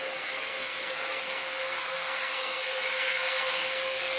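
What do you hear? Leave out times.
Airbus A400M's four Europrop TP400-D6 turboprop engines running as the aircraft taxis past: a steady propeller tone over a broad engine hiss.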